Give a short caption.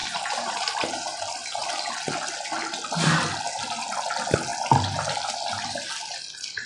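Curry bubbling in a non-stick pan while a steel ladle stirs it, with scattered short clinks and scrapes of the ladle against the pan.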